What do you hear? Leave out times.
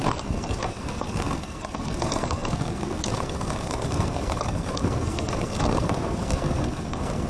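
Wind rushing over a bike-mounted camera's microphone on a moving bicycle, with small knocks and rattles from the bike over the road.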